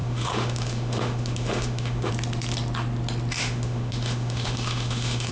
University of Colorado Boulder, Regent Drive, Boulder, CO, USA - Newton Court